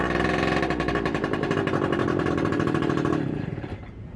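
Small outboard motor running just after starting, now that its kill-switch clip is in place. Its pitch settles down from a high rev over the first second, then holds steady until it cuts off about three and a half seconds in.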